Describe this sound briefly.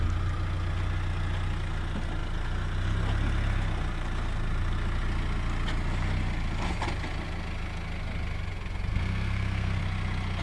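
Land Rover Discovery's 300Tdi 2.5-litre four-cylinder turbodiesel running faintly at low revs as the truck crawls slowly over rough off-road ground, a low rumble that swells a couple of times with the throttle.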